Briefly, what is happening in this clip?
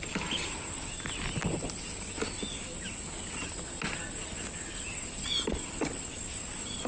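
Scattered plastic clicks and knocks from a ride-on toy excavator as its digging arm is worked.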